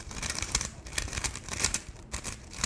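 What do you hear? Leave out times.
UV-coated GAN 11 M Pro magnetic 3x3 speedcube being turned fast: a dense run of plastic clicks and clacks as the layers snap through their turns.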